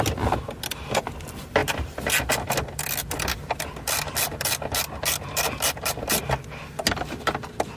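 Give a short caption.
Ratchet wrench clicking in quick runs with short pauses, backing out the 10 mm bolts that hold the radio in the dash.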